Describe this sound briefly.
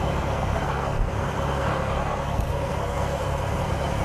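12-volt electric air pump running steadily, inflating the air beams of a camper-trailer annex toward its 7 psi setting.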